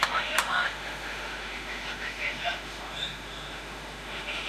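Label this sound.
cricket bat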